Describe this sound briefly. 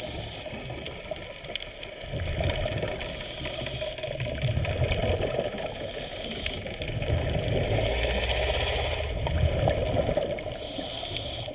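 Muffled underwater water noise picked up by a camera below the surface.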